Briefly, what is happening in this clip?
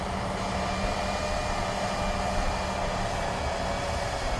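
An 8x8 off-road trial truck's engine working steadily under load as it crawls over rough ground.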